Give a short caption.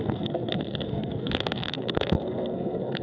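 Cyclocross bike being ridden over rough ground: a steady rumbling noise with frequent small clicks and rattles from the bike, and wind on the microphone.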